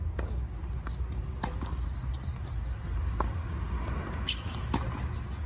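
Tennis rally on a hard court: three sharp racket-on-ball hits about one and a half seconds apart, the middle one fainter. A short high squeak comes between the last two hits, over a steady low rumble.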